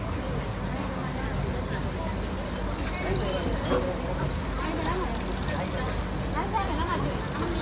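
Street ambience: faint voices of people nearby over a steady traffic hum.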